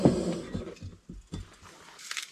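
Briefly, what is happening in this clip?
Gas stove burner on a Primus canister running with a steady roar, with clinks of the aluminium pot and its handle.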